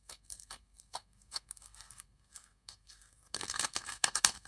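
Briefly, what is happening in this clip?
Slime being pressed, folded and squeezed by hand, giving scattered sticky crackles and pops.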